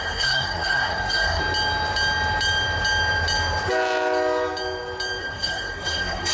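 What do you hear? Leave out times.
Diesel freight locomotive's air horn sounding several blasts over the low rumble of its diesel engines.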